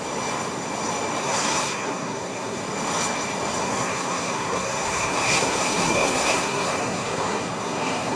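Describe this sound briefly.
Jet engines of an F/A-18 fighter running on an aircraft carrier's flight deck.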